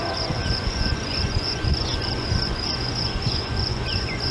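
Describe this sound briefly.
Insects chirping in a steady, rapidly pulsing high trill.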